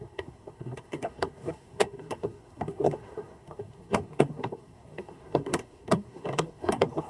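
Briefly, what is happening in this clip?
A bolt being screwed into a steel door bracket on a van's cab door with a small L-shaped key from a bike tool kit: irregular metallic clicks and taps as the key turns and knocks against the bolt and bracket, some ringing briefly.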